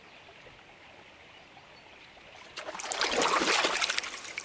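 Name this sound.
water splash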